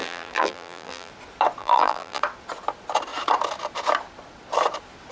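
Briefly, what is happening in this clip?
Plastic oil filler cap being fitted onto a 2016 Mini Cooper S Countryman's valve cover and twisted shut by hand: an irregular run of short clicks and scrapes.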